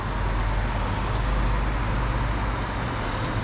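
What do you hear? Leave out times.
City street traffic: vehicles passing.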